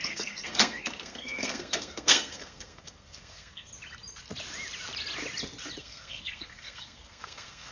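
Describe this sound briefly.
Small birds chirping on and off.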